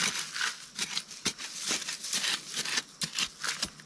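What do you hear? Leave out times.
A hand digging tool chopping and scraping into dry, sandy soil: a quick, irregular run of sharp strikes with gritty scrapes between them.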